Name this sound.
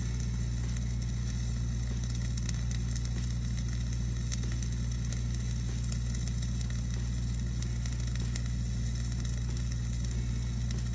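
welding machine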